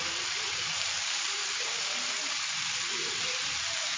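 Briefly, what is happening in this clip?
Dosa batter sizzling on a hot tawa: a few clinks and knocks of utensils.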